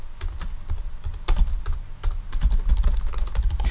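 Typing on a computer keyboard: a quick, irregular run of about sixteen key clicks.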